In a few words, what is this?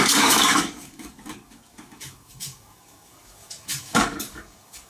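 pots and pans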